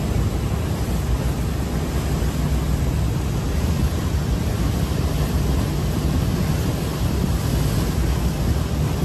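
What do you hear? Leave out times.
Steady low engine drone of a boat under way, with water rushing past and wind buffeting the microphone.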